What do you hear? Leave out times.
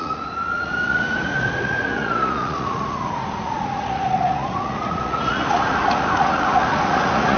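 Metropolitan Police Mercedes Sprinter van siren in traffic.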